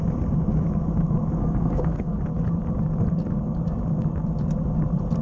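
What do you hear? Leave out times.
Steady low rumble of wind and road noise picked up by an action camera riding on a bicycle, with scattered light clicks and ticks.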